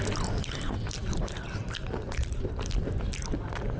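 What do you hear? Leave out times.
Close-miked ASMR mouth sounds imitating crunchy eating: rapid wet clicks, smacks and chewing crunches made right at a foam-covered microphone.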